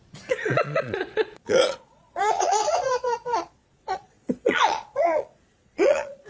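Baby laughing loudly in a run of separate bursts with short breaths between them, starting about half a second in.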